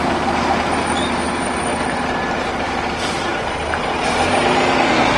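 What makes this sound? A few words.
bus engine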